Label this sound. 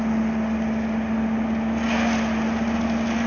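concrete mixer engine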